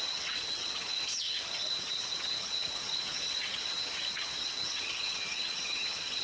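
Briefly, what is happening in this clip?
Steady insect chorus of tropical forest, a high pulsing trill that runs on without a break.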